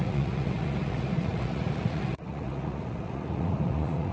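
Steady road and engine rumble heard from inside a moving car's cabin. About halfway through it drops out for an instant and comes back with less hiss.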